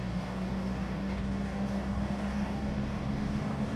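Car engine and road noise heard from inside the cabin while driving: a steady low drone that holds even throughout.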